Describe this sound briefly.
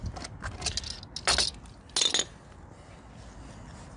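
Metal clinks and clatter of a steel extension bar and three-claw oil filter wrench being worked onto a motorcycle oil filter: a handful of sharp, irregular knocks.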